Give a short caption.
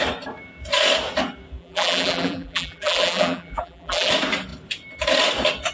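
Repeated scraping strokes on the trembesi log's surface.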